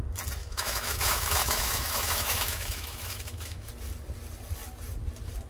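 Dry craft moss rustling and crunching as it is pressed down by hand over plastic-bag filler in a bucket, loudest for about two seconds near the start, then softer rustles, over a steady low hum.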